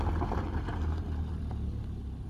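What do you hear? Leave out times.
A small MPV driving past on a loose gravel road.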